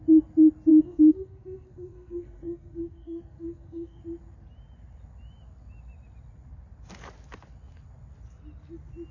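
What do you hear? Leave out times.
Greater coucals calling.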